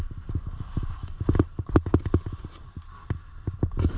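Skis scraping and chattering over firm, thin snow, with irregular sharp knocks several times a second as they ride over bumps, over a steady low rumble.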